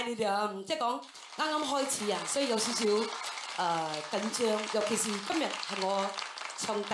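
A woman talking into a handheld microphone between songs, with an even hiss under her voice.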